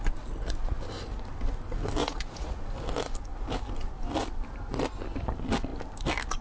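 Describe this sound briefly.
Frozen matcha ice being crunched and chewed in the mouth, close to a clip-on microphone.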